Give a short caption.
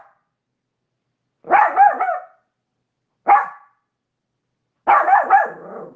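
A maltipoo, a small dog, barking sharply at its own reflection in a mirror: about twenty short separate barks at irregular intervals, some in quick pairs.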